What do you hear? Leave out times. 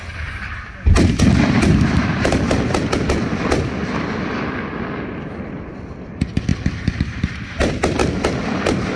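Consumer fireworks going off in volleys.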